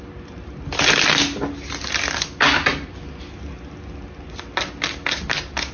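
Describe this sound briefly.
A deck of tarot cards being shuffled by hand, packets of cards slid and dropped onto one another.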